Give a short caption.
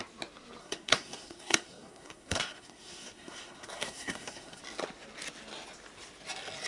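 Cardboard camera box being opened by hand: scattered short snaps and scrapes as the top flap is worked loose and lifted, with some rustling of the cardboard in between.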